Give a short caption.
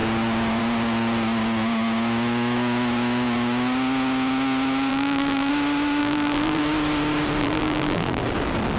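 Race ATV engine running under throttle.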